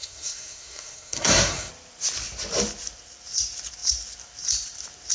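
The two magnet-held anodized shells of a Haptic Coin fidget toy snapping together over its thrust roller bearing: one sharp metallic click with a short ring. Softer handling follows, then four light, high clicks evenly spaced a little over half a second apart.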